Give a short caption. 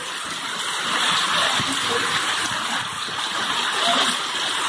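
Heavy rain pouring onto a paved street, a steady hiss with water splashing on the ground and runoff streaming down from the roof edge.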